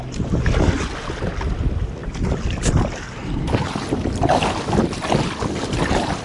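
Kayak being paddled with a double-bladed paddle: irregular splashes of the blades dipping into the water, more frequent from about four seconds in, under a low rumble of wind on the microphone.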